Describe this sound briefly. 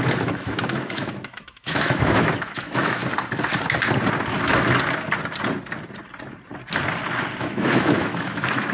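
Hollow plastic ball-pit balls clattering and rustling against each other and a plastic wading pool as a miniature schnauzer puppy digs and rolls through them: a dense, continuous jostling with a few brief pauses.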